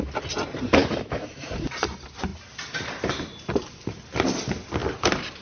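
Rummaging through stored Christmas things: a run of irregular knocks, thumps and clatter as storage containers and other items are shifted about.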